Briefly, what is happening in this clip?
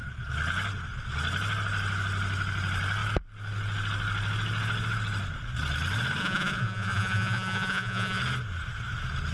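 Pickup truck engine running steadily while the truck drives through mud, with the revs rising and falling a few times.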